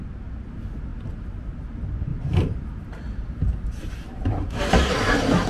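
Plywood pieces sliding and scraping over a plywood surface as they are pushed into position: a brief scrape about two seconds in, then a longer, louder one near the end.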